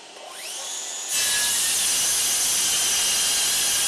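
Bosch GKS18V-25GCN 18 V brushless cordless circular saw, set to speed 6, spinning up with a rising whine. From about a second in its blade cuts steadily along a board.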